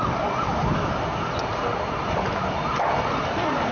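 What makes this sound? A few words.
siren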